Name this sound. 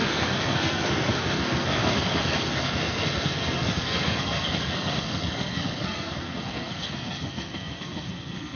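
train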